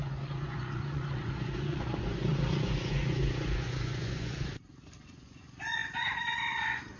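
A low steady rumble that cuts off suddenly about four and a half seconds in. About a second later a rooster crows once, a single drawn-out call of a little over a second, followed by a brief short note.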